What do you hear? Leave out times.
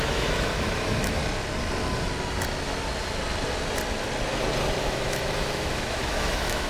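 Yamaha YZF-R7's 689 cc parallel-twin engine running on the move, under a steady rush of wind on the microphone.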